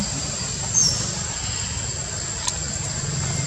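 Outdoor ambience: a steady high-pitched insect drone over a low steady rumble, with a brief high chirp about half a second in.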